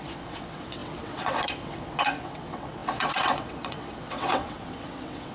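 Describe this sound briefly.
Steel threaded rod, nut and channel-iron puller being handled while a 15/16 nut is threaded on by hand.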